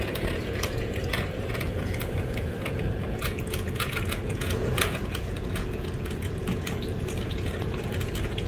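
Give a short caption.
A dog licking and drinking at a bottle's metal sipper tube, with scattered small wet clicks over a steady low hum.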